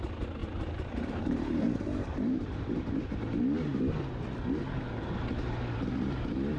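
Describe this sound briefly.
Two-stroke engine of a 2021 KTM 300 XC TPI dirt bike, revving up and down over and over as it is ridden, over a steady rushing noise.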